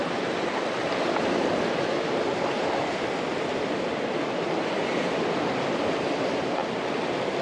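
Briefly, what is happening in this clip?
Sea surf on a beach: a steady rush of breaking and washing waves that swells louder a couple of times.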